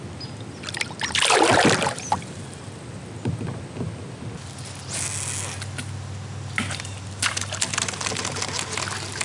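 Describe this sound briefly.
Water sloshing and splashing around a kayak, paddle or hand in the water, with scattered knocks and handling noises on the boat.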